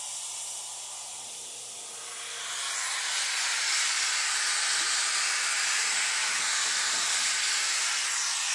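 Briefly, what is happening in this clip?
Steady hiss of compressed air from the plasma table's air supply over a low hum.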